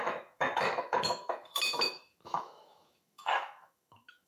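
Glass clinking and knocking as a glass swing-top bottle is handled in and lifted out of a glass bowl. Several knocks over the first couple of seconds, the loudest a ringing clink about two seconds in, then one more short sound about three and a half seconds in.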